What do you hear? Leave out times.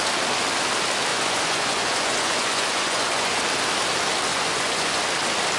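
Steady rain falling, an even hiss that keeps up without change.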